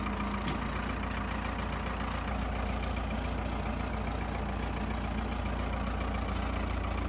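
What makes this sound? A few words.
diesel engine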